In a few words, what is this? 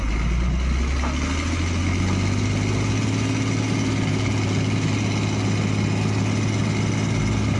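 boat engine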